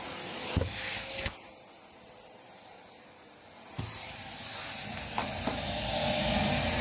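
Bosch Ergomax 2000 W vacuum cleaner running at full suction with its cleaned filter back in, a strong rush of air over a thin high motor whine. The air sound changes sharply a few times and the whine steps up in pitch about halfway through.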